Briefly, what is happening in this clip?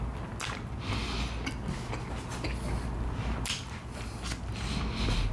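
A person eating McChicken sandwiches up close: chewing and biting sounds with a few sharp clicks spread through.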